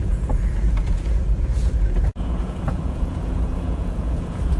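Cabin noise of a lifted 1990 Jeep Cherokee XJ being driven: a steady low rumble from its 4.0 inline-six engine and drivetrain, with a few light knocks and rattles. The sound drops out for an instant a little over two seconds in.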